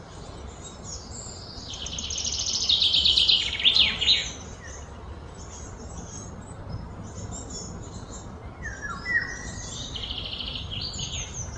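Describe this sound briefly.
Birds calling outdoors.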